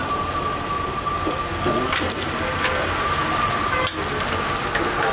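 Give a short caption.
Flatbreads (roti for a Frankie roll) sizzling on a large flat griddle, with a few sharp clicks and taps as dough is laid down and pressed with a spatula. A thin steady tone runs under the sizzle.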